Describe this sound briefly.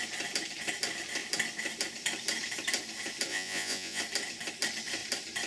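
Model steam beam engine running on live steam: a fast, steady ticking clatter of exhaust beats and moving parts.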